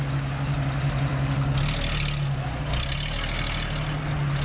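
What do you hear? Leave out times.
M16 halftrack's engine running steadily while the vehicle is driven, its pitch stepping up and down a little.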